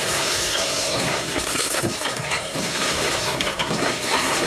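Envipco ULTRA 48 reverse vending machine taking in plastic bottles fed in quickly one after another: a continuous irregular clatter of bottles being handled and crushed, over a steady machine tone.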